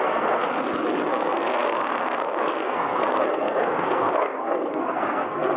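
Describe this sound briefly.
Loud, steady jet noise from a MiG-29 Fulcrum's twin Klimov RD-33 turbofan engines as the fighter flies its display manoeuvres.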